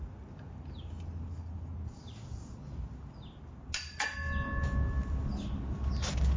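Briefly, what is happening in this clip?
Metal parts of a mitre saw leg stand knocking together.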